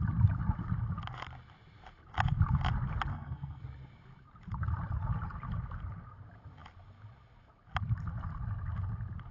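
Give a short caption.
Scuba regulator exhaust bubbles from a diver breathing underwater.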